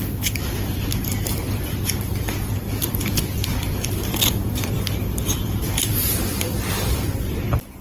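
Small sharp metallic clicks and taps, irregular and scattered, as tweezers work among the tiny gears inside a crab-claw mechanism. Under them runs a steady low hum that stops abruptly near the end.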